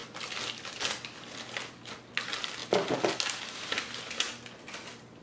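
Crinkling and tearing of a plastic snack wrapper around a flaky strawberry Genji pie, with irregular crackly crunches, loudest about halfway through.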